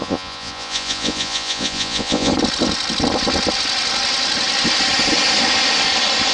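Train wheels clacking over rail joints in quick pairs as an ED75 electric locomotive's train of long-rail flatcars rolls by. About three and a half seconds in, the clacking gives way to a steady rolling noise.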